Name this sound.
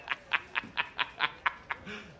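laughter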